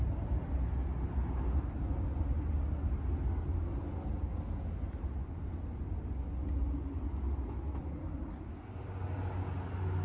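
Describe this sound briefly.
Steady outdoor street ambience: a continuous rumble of vehicle traffic.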